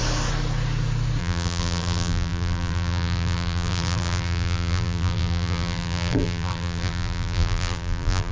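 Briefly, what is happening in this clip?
Roll-off garbage truck's diesel engine idling steadily, with a few bursts of rustling close by.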